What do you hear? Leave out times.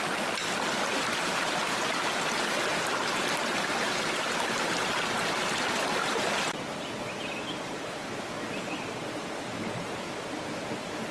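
Running water of a shallow rocky stream: a steady rushing hiss of water over stones.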